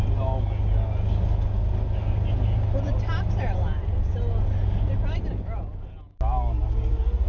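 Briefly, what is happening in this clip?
Polaris Ranger XP 1000 Northstar UTV engine running while driving at low speed, heard from inside the closed cab as a loud, steady drone.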